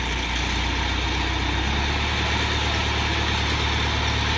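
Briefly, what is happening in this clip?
Diesel engine of an Indo Power pick-and-carry crane running steadily while the crane holds a suspended load.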